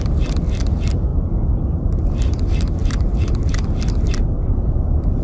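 Ultralight fishing reel being cranked in short spurts to retrieve a jig, a quick rhythmic clicking of about four ticks a second with brief pauses between spurts, over a steady low rumble.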